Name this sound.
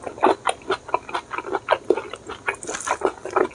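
chewing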